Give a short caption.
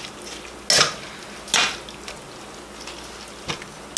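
Slotted metal spatula stirring wet ground turkey in taco sauce in a stainless steel skillet, scraping across the pan bottom. There are four quick strokes.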